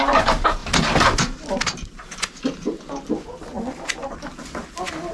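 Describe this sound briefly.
Chickens clucking in a coop, with scattered clicks and scrapes throughout.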